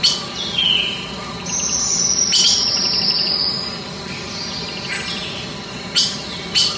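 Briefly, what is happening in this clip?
Wild songbirds calling.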